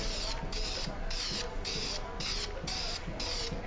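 Aerosol can of VHT black wheel paint spraying in short, regular bursts, about two a second, as black paint goes onto a chicken-wire grille mesh.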